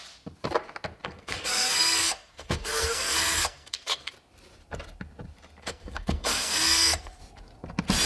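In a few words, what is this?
cordless drill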